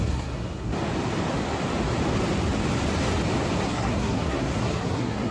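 Sea surf crashing and surging through a narrow rock gully, a loud, steady rush of breaking water that grows fuller about half a second in.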